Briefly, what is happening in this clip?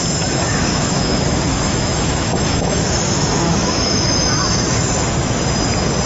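Insect chorus.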